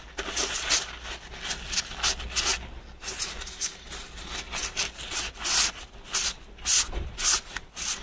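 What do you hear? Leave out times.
Paper tissue rubbing and rustling inside the metal bore of a Classic Mini rear brake wheel cylinder as the bore is wiped out, in a quick, irregular run of scratchy strokes. This is the clean-down of the bore after honing with an abrasive, to get the grit out.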